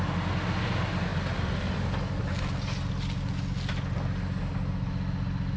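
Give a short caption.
Off-road 4x4 engine running steadily at low speed on a rough trail.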